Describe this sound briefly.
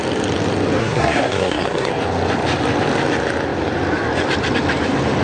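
Bandolero race cars' small single-cylinder engines running around the short oval as a steady drone, with people talking nearby.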